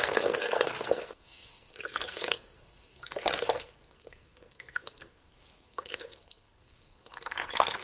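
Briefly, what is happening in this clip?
Green plant juice trickling and splashing in a thin stream through a cloth-lined bamboo basket into a plastic basin of liquid.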